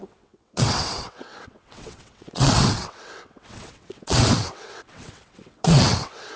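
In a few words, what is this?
breathing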